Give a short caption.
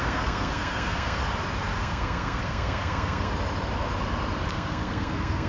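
Road traffic going by on a city street.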